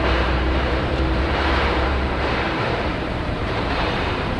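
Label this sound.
wind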